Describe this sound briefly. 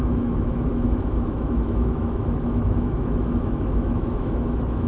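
Car driving slowly, heard from inside the cabin: a steady low rumble of engine and road with a constant hum running under it.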